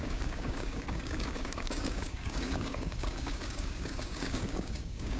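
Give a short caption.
Mountain bike running fast down a rough dirt trail: a steady rumble and rattle from the tyres and bike over dirt and rock, with frequent small knocks.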